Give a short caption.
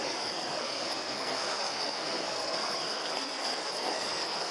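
Fast-flowing river water rushing around an open canoe's hull as it rides choppy standing waves, a steady rushing noise.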